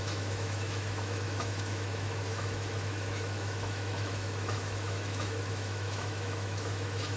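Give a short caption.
Diced carrots tipped from a bowl into a frying pan of onion and garlic.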